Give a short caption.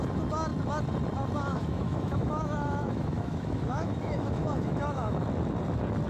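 Wind buffeting the microphone on a moving motorcycle, a steady dense rush that runs throughout. A man's voice breaks through it in short snatches.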